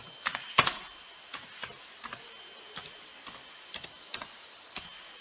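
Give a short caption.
Typing on a computer keyboard.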